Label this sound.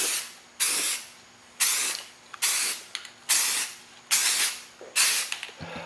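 airbrush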